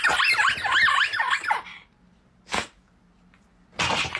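Small long-haired terrier-type dog giving a high-pitched yowl for about two seconds, its pitch wavering rapidly up and down. A short breathy huff follows after a pause, and a longer breathy sound comes near the end.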